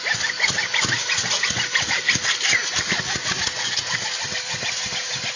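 Vacuum cleaner running with a steady whine while its hose nozzle is dragged and knocked over a fabric car seat, giving a string of scraping taps and rubs.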